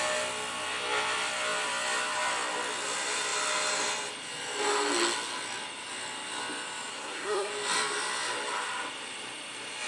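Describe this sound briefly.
Wood lathe running while a carbide turning tool cuts a spinning pen blank of green-dyed stabilized wood: a steady scraping hiss of the cut over the hum of the lathe motor.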